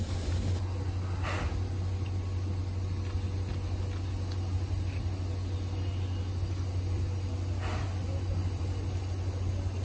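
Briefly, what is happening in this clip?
C11 325 steam tank locomotive standing at the platform, steadily hissing steam over a low hum.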